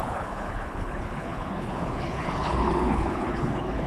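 City street traffic: cars driving past on the road beside the pavement, one fading away at the start and another swelling past about midway through.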